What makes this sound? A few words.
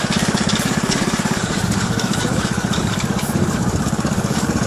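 motorbike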